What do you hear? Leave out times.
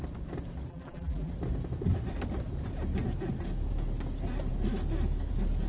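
Four-wheel-drive vehicle crawling slowly along a muddy dirt trail, heard from inside the cab: a steady low engine rumble with the rattle and crunch of tyres over rough ground.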